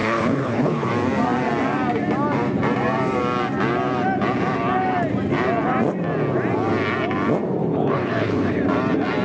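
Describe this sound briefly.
Honda CR500 two-stroke single-cylinder dirt bike engine revving hard under load as it climbs a steep hill, its pitch rising and falling constantly with the throttle.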